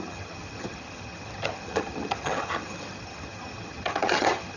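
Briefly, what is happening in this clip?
Small plastic toy pieces being handled and set down on a table: scattered light clicks and taps.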